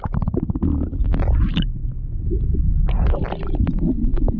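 Water heard through a camera held under the surface: a muffled low rumble with irregular clicks and knocks as the water moves around the camera.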